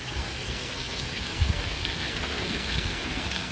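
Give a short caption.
Water from a raised spa spilling over its spillway into a swimming pool, a steady trickling splash.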